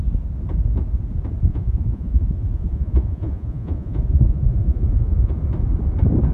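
LNER InterCity 125 Mark 3 coaches rolling past, wheels clicking over rail joints over a low rumble. The rumble builds near the end as the Class 43 diesel power car draws near.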